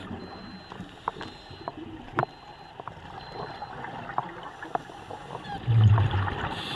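Underwater recording of a scuba diver: the hiss and gurgle of exhaled regulator bubbles at the start and again near the end, with water noise and scattered clicks between, and a brief low rumble shortly before the second bubble burst.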